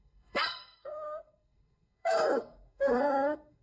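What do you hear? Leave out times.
Puppy barking.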